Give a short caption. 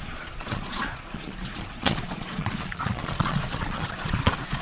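A dog knocking and mouthing a deflated, water-filled basketball on brick pavers: irregular knocks, slaps and thuds.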